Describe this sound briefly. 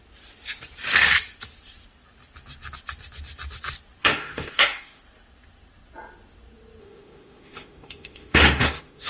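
A small metal needle file scraping a tiny cast metal part in short, irregular strokes to smooth off casting blemishes, with a few louder scrapes among them. The sound is fairly quiet.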